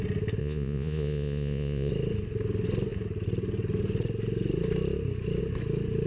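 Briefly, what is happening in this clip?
Coolster 70cc pit bike's small four-stroke single running steadily, heard from the rider's seat as it rides a rough trail, with a few short knocks along the way.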